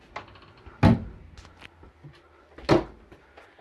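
Two overhead kitchen cabinet doors being shut one after the other: two sharp knocks about two seconds apart, with a few faint clicks before the first.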